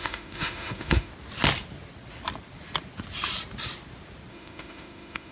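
Paper sticker being peeled off its backing sheet and handled: faint paper sounds, with two sharp ticks around a second in and a short soft rustle a little past halfway.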